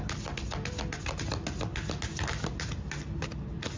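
A deck of tarot cards being shuffled by hand: a quick, uneven patter of card clicks.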